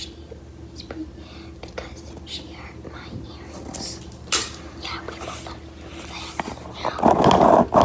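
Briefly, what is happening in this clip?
A girl whispering close to the microphone, with small soft clicks and mouth sounds between the whispers.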